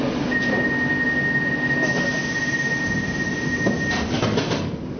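Stockholm C14 metro train standing at a platform, heard from inside the car, with its door-closing warning: one steady high beep lasting about four seconds. A hiss comes in about halfway through, and a quick cluster of knocks near the end as the sliding doors shut.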